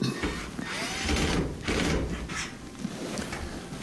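Cordless drill driver briefly running to tighten a small Phillips screw into a dryer's sheet-metal front panel, in two short runs.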